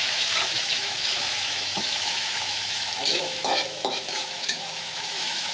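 Food sizzling in hot oil in a pan, a steady frying hiss with a few light clicks about halfway through.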